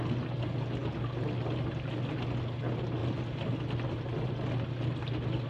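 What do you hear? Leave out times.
Kenmore dishwasher running a clean cycle: a steady motor hum under the rush of water spraying inside the tub.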